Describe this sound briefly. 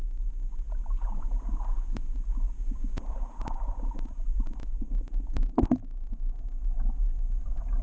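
Water heard through a camera held underwater in a pond.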